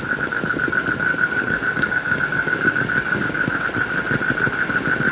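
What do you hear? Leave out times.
Steady heavy rain.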